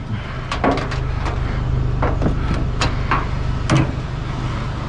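Vehicle engine idling steadily, with scattered knocks and clicks over it.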